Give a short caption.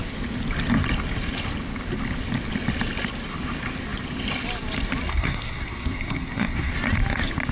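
Wind rumbling on the microphone of a kayak-mounted camera, with water splashing and dripping from paddle strokes. Faint voices of nearby kayakers now and then.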